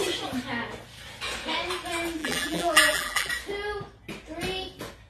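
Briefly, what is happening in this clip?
Metal dumbbells clinking and clanking as they are handled at a rack.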